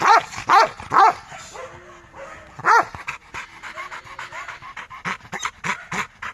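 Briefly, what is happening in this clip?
Pit bull barking.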